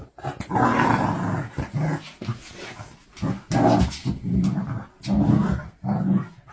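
Dogs growling in a string of rough bursts, about half a dozen, while they wrestle and mouth at each other in play.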